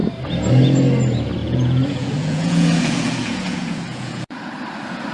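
Car engine running loudly as the car accelerates through a parking lot, its pitch stepping up and down over a few seconds. It cuts off suddenly about four seconds in, leaving a steady hiss.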